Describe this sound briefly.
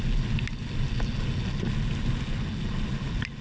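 Gravel bike riding fast over a dirt-and-gravel track: a steady rumble of tyres and wind on the microphone, with scattered knocks as the bike jolts over bumps.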